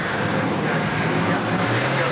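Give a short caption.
Stockcar engines running and revving as the cars race around a dirt speedway oval, several engine notes overlapping and rising and falling in pitch.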